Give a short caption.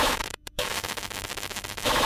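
Loud, harsh, heavily distorted noise.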